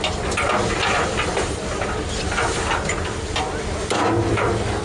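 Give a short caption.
Irregular metallic clanks and knocks of a metal ship's gangway being handled and lowered onto the quay, over a steady low hum of the ship's engine.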